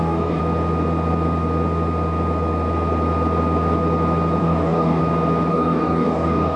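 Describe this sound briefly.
Cabin drone of a Saab 340B in flight: its twin GE CT7 turboprop engines and propellers make a steady low hum with a thin, steady high tone on top.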